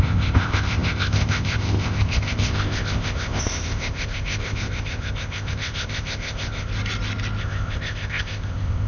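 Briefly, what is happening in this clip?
A long knife sawing through a marlin's scaly skin and flesh.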